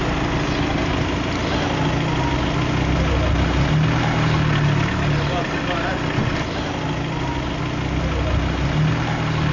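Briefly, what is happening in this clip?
A car engine running at low speed, a faint, steady low hum, with light street background noise.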